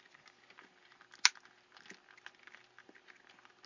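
Hands moving a plastic differential-probe housing on a silicone work mat: faint rubbing and small clicks, with one sharp click about one and a half seconds in.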